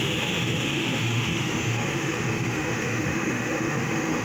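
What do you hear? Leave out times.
Wheat cleaning machine running: its DC electric motor drives the shaking sieve trays while wheat rattles over the screens, a steady dense noise.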